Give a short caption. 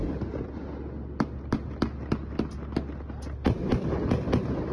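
A 40-shot fireworks cake firing.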